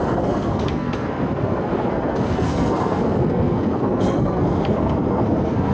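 Autorack freight cars of a passing train rolling by, a steady rumble of steel wheels on rail with a few faint clicks, and wind buffeting the microphone.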